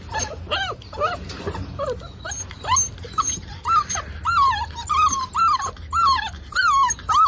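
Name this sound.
puppy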